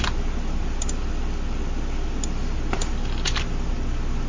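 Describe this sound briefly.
Scattered clicks of computer keys, a few at a time.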